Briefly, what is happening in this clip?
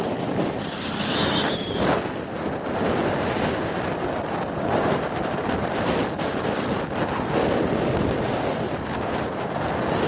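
Wind rushing over the microphone of a motorcycle riding at speed on an open highway, a loud steady rushing.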